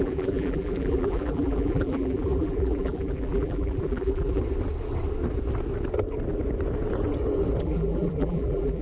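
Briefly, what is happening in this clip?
Steady wind rushing over the microphone of a camera riding on a moving racing bicycle: a loud, even rumble with a couple of brief swells of hiss.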